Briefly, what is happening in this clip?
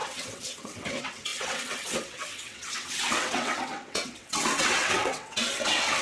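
Water running and splashing into plastic buckets and basins, with stainless steel plates and bowls clinking and clattering as they are washed and stacked.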